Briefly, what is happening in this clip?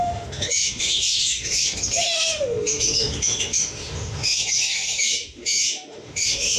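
A flock of lovebirds (Agapornis) chattering, a dense, continuous shrill twittering that swells in louder bursts.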